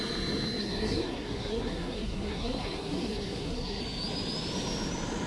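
FMS Viper 70 mm electric ducted-fan jet on its takeoff roll. The fan whines, dipping briefly about half a second in, then rising steadily in pitch as the throttle comes up, over a steady rushing noise.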